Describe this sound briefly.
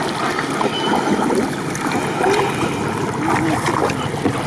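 Shallow water sloshing and trickling as hands grope through grass and mud at the water's edge.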